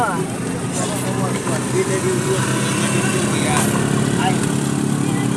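A car driving, heard from inside the cabin: a steady low engine and road hum. A child's voice is heard briefly at the start.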